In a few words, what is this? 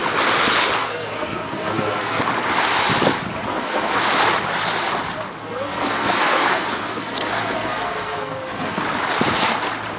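wind and waves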